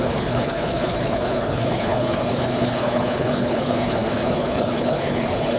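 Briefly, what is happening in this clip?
Steady running noise inside a moving Singapore MRT North East Line train carriage: an even hum with a couple of faint steady tones.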